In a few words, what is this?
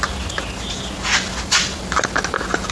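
hand tools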